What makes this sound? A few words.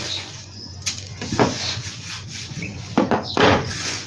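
candy wrapper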